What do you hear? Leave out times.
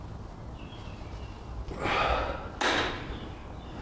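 A man's forceful exhale while pressing heavy dumbbells.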